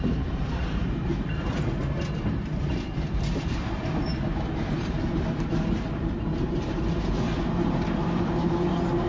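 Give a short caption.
Several diesel-electric freight locomotives passing close by at a steady pace: a continuous heavy rumble of engines and steel wheels on the rails.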